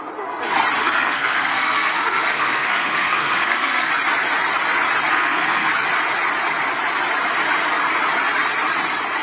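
A multi-storey apartment building collapsing: a loud, steady rush of noise from falling debris and billowing dust that starts suddenly about half a second in and cuts off sharply at the end.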